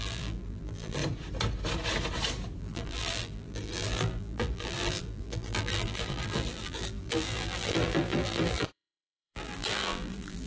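A spatula scraping and lifting baked cookies off a metal baking sheet in repeated rasping strokes, with a few louder knocks against the tray near the end. After a short break there is one sharp knock, then quieter rustling.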